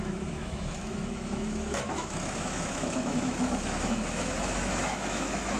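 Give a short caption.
Diesel tractor engines running hard under load.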